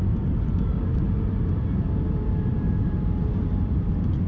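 Steady airliner cabin noise on the descent to landing: jet engines and rushing airflow make a loud, even low rumble, with a few faint steady tones above it, heard inside the cabin at a window seat.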